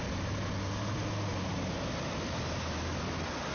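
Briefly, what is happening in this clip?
UAZ Patriot SUV engine working hard as it drives through a deep muddy puddle, wheels churning and throwing mud, over a loud rushing noise.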